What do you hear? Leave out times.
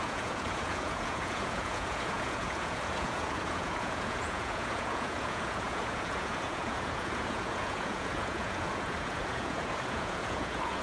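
Storm runoff rushing as a shallow sheet of water over a street's asphalt and along the curb, a steady flowing noise like a stream.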